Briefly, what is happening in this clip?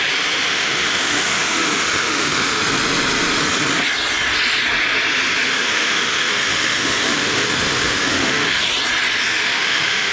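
HiKOKI RP250YD dust extractor running steadily with a loud, even hiss.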